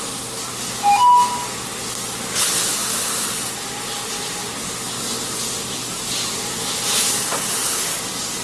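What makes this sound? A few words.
yarn sewing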